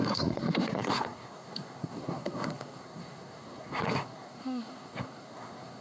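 Handling noises: a quick run of rustles and light knocks as a play doll is shifted about in its toy bed, then one louder rustle about four seconds in.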